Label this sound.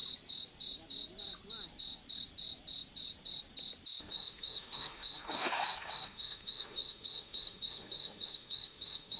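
cricket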